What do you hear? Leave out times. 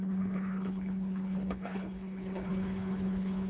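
Steady hum of an airliner's cabin, heard inside its lavatory: one constant low tone over a wash of noise, with a few clicks and knocks from handling.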